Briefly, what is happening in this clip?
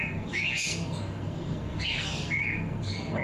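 Small pet parrots chirping.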